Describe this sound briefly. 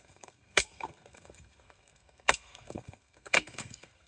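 Red cedar logs being split into kindling: sharp chopping strikes and the crack of the wood splitting.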